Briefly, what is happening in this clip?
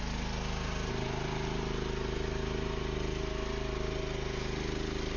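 The engine of an EGN EG360 mini skid steer running steadily.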